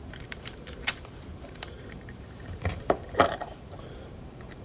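Small plastic clicks and taps from hands handling a capsule-toy Kurohige Kiki Ippatsu (Pop-up Pirate) barrel and its plastic swords. There is a sharp click about a second in and a few duller knocks around three seconds in.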